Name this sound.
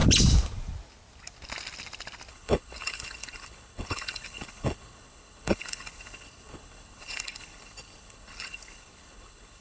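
bathing bird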